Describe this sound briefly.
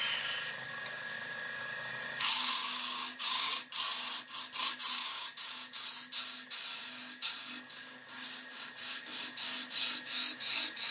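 Wood lathe running with a steady high whine while a tool scrapes the spinning wood in uneven bursts.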